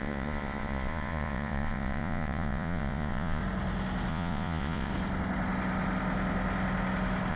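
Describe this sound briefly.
A semi truck's diesel engine idling steadily, a constant even hum.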